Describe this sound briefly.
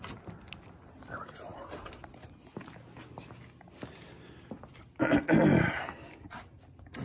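Rustling and small knocks of a phone being carried and handled.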